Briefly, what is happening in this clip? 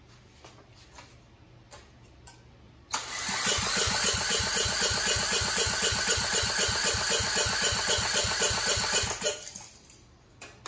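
10 hp Briggs & Stratton L-head engine being cranked over by a cordless drill on the flywheel nut during a compression test.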